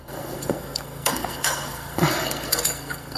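Steel wrenches clinking against each other and against the exhaust manifold nuts and studs as the nuts are worked loose: several sharp metallic clinks with a short ring, spread unevenly.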